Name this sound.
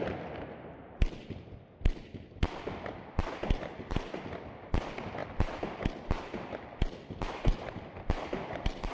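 fireworks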